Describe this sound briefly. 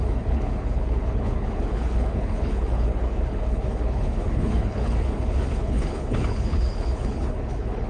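Scania Citywide city bus cruising at highway speed, heard from the driver's cab: a steady deep drone of engine and tyres on the road, with a few brief clicks.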